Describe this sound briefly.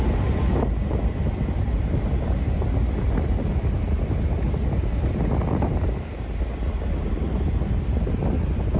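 Wind buffeting the microphone and road noise inside a 1979 Chevrolet Corvette cruising along, with its 350 small-block V8 running underneath.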